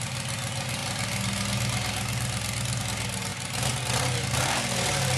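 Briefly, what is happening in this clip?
Supercharged 6.6 L Duramax diesel V8 in a top-fuel dragster running at idle with a loud, even, pulsing beat.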